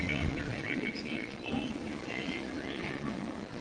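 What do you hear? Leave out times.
A motor vehicle passing on the street.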